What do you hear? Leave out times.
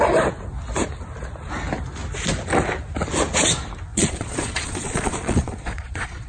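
A few sharp crunches and scuffs.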